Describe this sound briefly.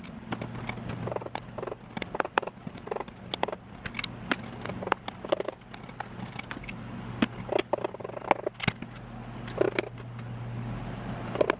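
A rubber mallet tapping a piston crown, driving the piston and its rings out of a ring compressor into a cylinder bore of a Subaru EJ25 block: many quick taps at irregular spacing.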